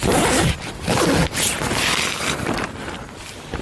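Vango Hurricane 200 tent's vestibule door zip being pulled open in three rasping strokes, with the tent fabric rustling.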